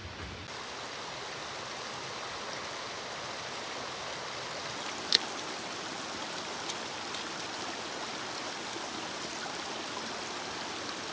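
Shallow, rocky forest creek running with a steady rush of water. One sharp click comes about four and a half seconds in.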